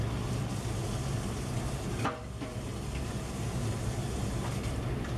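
Curry bubbling at a boil in a wok on a gas stove, over the steady hum of a kitchen extractor fan. A single short knock comes about two seconds in.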